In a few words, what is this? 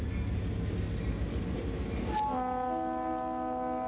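train horn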